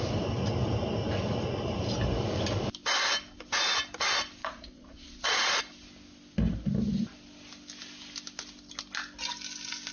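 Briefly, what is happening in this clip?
Cooking in a non-stick frying pan.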